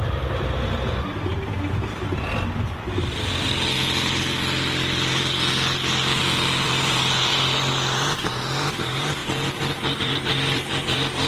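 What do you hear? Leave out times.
Ford TW-25 tractor's six-cylinder turbo diesel working at full load pulling a weight sled.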